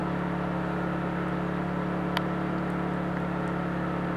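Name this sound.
machine hum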